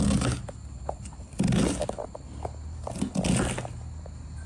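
Kitchen knife chopping an onion on a bamboo cutting board: three heavier chops about a second and a half apart, each a crunching knock on the wood, with lighter taps in between.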